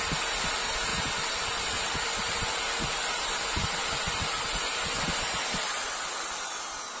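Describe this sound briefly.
Old corded electric drill, mounted horizontally as the motor of a boring jig, running steadily at full speed while its bit bores into a pine block.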